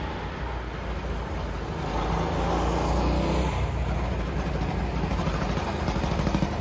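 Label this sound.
go-kart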